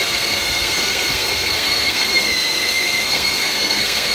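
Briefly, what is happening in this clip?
Large electric reversing drill driving the elevation gearbox of a quadruple 40 mm Bofors gun mount.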